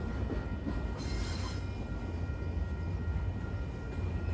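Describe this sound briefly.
Union Pacific freight train's autorack cars rolling past, a steady rumble of steel wheels on the rails broken by several sharp clanks.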